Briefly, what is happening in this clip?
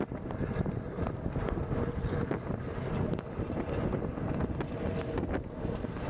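Wind gusts buffeting the microphone while a snowplow truck approaches and passes close.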